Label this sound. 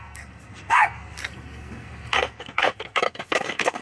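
dog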